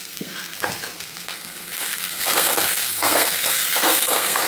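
Chopped onions, shallots and freshly added tomatoes frying in a little oil in a pan, faint at first. From about two seconds in, the mixture is stirred, and the scraping strokes and the sizzle grow louder.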